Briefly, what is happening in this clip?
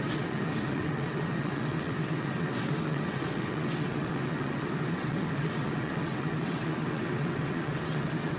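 Steady machinery hum.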